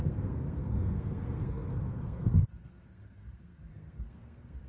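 Car driving at highway speed: a loud steady rush of road noise that cuts off suddenly about two and a half seconds in, giving way to a much quieter low hum inside the cabin.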